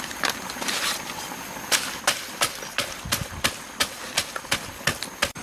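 Wooden pestle pounding garlic and chillies in a wooden mortar: sharp, even knocks about three a second, starting about one and a half seconds in. At the very start, a brief rustle as a chopped ingredient is dropped into the mortar.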